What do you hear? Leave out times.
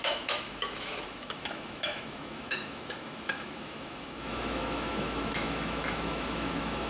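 A metal wire whisk clinks against a bowl while it scrapes out egg-yolk batter.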